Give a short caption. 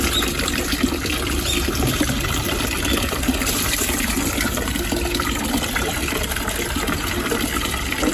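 Water pouring in a thin stream from a spout into a plastic tub of water, a steady trickle and splash.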